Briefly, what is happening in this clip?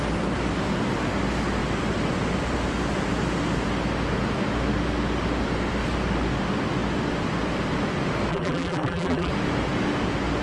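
Steady low rumble and hum of an underground train station's ambience, with no train moving on the near track. A faint steady tone runs through the hum without change.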